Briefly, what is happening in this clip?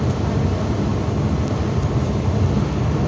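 Steady road and engine noise of a car being driven, heard from inside its cabin.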